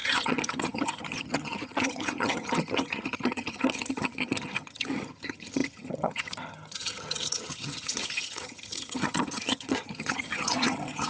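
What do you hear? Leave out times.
Close-miked eating of a sauce-coated fried chicken drumstick: bites and crunching with chewing, many small crackles and clicks throughout, the bites louder at times.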